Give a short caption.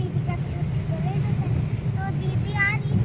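Car cabin noise on a rain-soaked road: a steady low rumble of tyres and engine, with faint voices talking underneath.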